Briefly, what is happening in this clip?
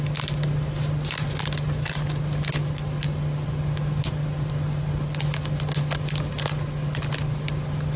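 Small clear plastic zip-lock bags crinkling and rustling as they are handled, with scattered light clicks and ticks throughout, over a steady low hum.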